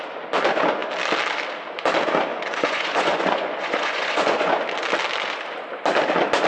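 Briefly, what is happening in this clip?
Aerial fireworks going off in a rapid, nearly continuous series of bangs and crackling.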